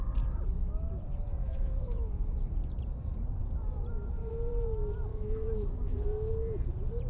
Unnamed Road, Louth, UK - grey seals ... donna nook ...
grey seals ... donna nook ... salt marsh where grey seals come to have their pups between oct-dec ... most calls from females and pups ... SASS ... bird calls from ... magpie ... brambling ... pipit ... pied wagtail ... skylark ... starling ... redshank ... curlew ... robin ... linnet ... crow ... wren ... dunnock ... every sort of background noise ... the public and creatures are separated by a fence ...
East Midlands, England, United Kingdom, 3 December 2019